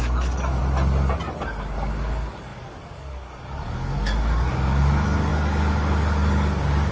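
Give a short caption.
Komatsu D155AX-3 crawler dozer's six-cylinder turbodiesel being revved up and let back down several times.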